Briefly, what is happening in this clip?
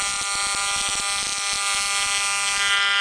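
AC square-wave TIG welding arc on aluminium.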